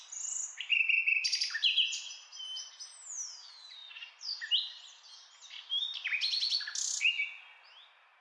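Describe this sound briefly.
Nightingale singing.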